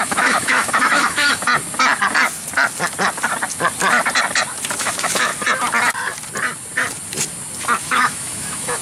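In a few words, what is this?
farm animals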